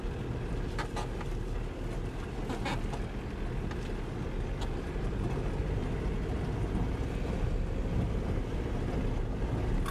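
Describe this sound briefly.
Steady low rumble of a car's engine and tyres heard from inside the cabin while driving on a rough dirt road, with a few sharp knocks and rattles scattered through it.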